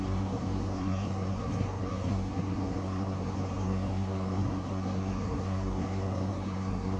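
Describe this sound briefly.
John Deere tractor's diesel engine running steadily at field speed, a constant low drone that does not change.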